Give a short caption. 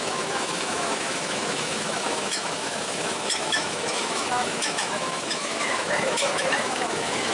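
Oyster omelettes frying on a hot flat griddle with a steady sizzle, while a metal spatula scrapes and taps against the pan as they are pressed and flipped.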